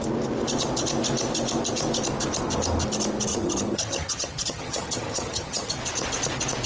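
Grooming shears snipping through a small dog's facial fur in quick, regular cuts, several a second.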